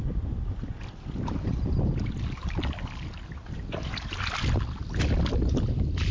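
Wind buffeting the microphone with a heavy rumble, with louder rushing bursts of noise about three and a half seconds in and again about six seconds in.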